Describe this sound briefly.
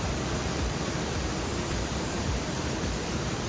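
The Rhine Falls' water rushing down close up: a steady, dense rush of noise, heaviest in the low range.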